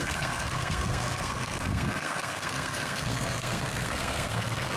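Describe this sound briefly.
Curry simmering in a steel pot over a wood fire: a steady bubbling hiss with many small crackles, growing slowly louder.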